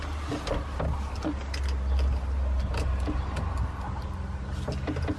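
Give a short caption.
Water from a hose filling a van's plastic fresh-water tank.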